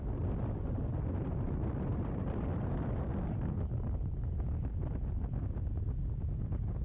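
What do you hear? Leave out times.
Heavy wind buffeting the microphone while speeding over water during a towed tubing ride, with the rush of water beneath.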